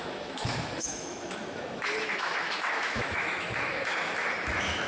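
Table tennis ball clicking off bat and table in a rally, ending about a second in. Then a steady hall background noise of voices, with a few dull low thuds.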